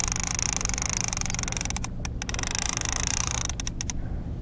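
Okuma Magda Pro line-counter trolling reel ratcheting in a rapid run of clicks as it is cranked against a hooked fish. The run breaks off for a moment about two seconds in, resumes, and ends in a few single clicks near the end.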